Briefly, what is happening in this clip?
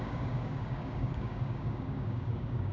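Two coupled Class 387 electric multiple units passing at speed and running away into the distance, their rumble and rail hiss slowly dying down.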